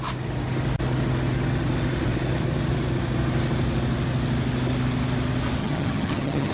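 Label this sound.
engine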